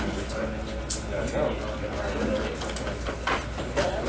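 Low, indistinct chatter of voices in a room, with two sharp clicks, one about a second in and one near the end.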